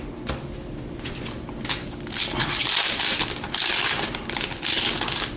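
Foil wrapper of a Magic: The Gathering booster pack crinkling and tearing as it is ripped open by hand, in a run of crackly bursts from about two seconds in to near the end.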